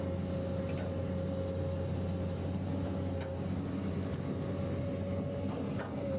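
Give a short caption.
Huina 1594 RC excavator's motors and metal gearing running steadily with a whine that comes and goes, and a few sharp clicks as it digs sand.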